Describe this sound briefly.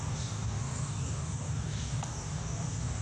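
Outdoor ambience.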